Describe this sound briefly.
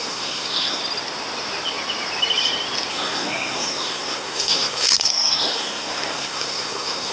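Outdoor garden ambience with scattered bird calls over a steady high-pitched trill or hiss. A few sharp clicks stand out.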